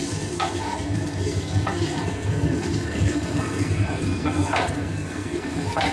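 Cauliflower, potato and tomato pieces sizzling in oil in a wok while a spatula stirs them. The spatula knocks and scrapes on the pan now and then, loudest about four and five and a half seconds in.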